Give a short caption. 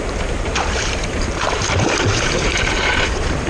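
Steady rush of stream water.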